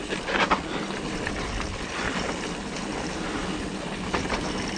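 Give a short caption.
Wind buffeting the camera's microphone and tyres rolling over dirt and gravel as a mountain bike rides down a trail, with scattered rattles and knocks from the bike over bumps.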